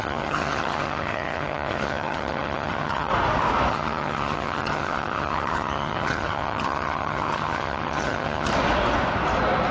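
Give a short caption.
Pickleball paddles hitting a hard plastic ball, with irregular sharp pops from the rally and from neighbouring courts, over a steady hubbub of many voices in a large indoor hall.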